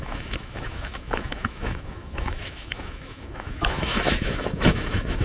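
Footsteps on a gravel dirt road, a string of short irregular steps, with one sharp click a little under four seconds in as the loudest sound.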